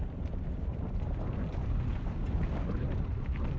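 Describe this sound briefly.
Wind buffeting the microphone and a Giant Talon mountain bike's tyres rolling fast over a dirt, leaf-covered trail, with frequent knocks and rattles as the bike goes over bumps.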